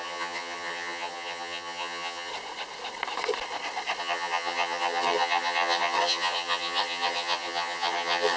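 Lhasa Apso mother dog licking her three-day-old puppy: a quick run of soft, wet clicks and smacks that picks up about two and a half seconds in, with one sharper click near the middle.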